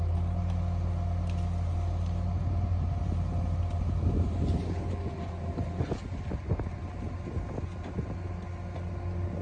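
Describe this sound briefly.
Rear-loader garbage truck's hydraulic compactor crushing branches and palm fronds in the hopper, with wood cracking and snapping every so often over the steady drone of the truck and skid-steer loader engines.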